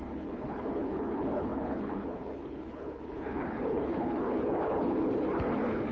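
Jet aircraft flying past: a steady rushing engine noise that swells louder in the second half.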